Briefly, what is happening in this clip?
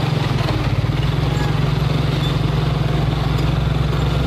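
Mitsubishi Fuso 220 PS self-loader truck's diesel engine running as the truck moves slowly, loaded with an excavator. It gives a low, steady engine note whose deepest part swells and fades a few times.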